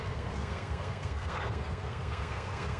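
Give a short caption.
Intermodal freight train of trailers on flatcars rolling steadily past, a continuous low rumble of wheels on rail.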